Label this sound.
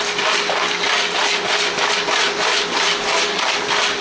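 knocking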